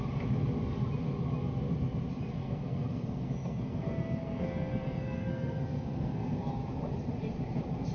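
Interior running noise of a Siemens C651 metro train car in motion: a loud, steady rumble from the traction motor and the wheels on the track. A few steady whining tones come in about halfway through.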